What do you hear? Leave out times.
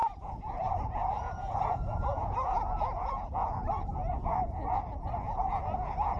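A large pack of sled dogs yelping and whining together: a dense, unbroken chorus of short, wavering high cries from many dogs at once.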